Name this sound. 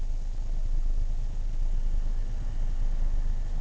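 two-way radio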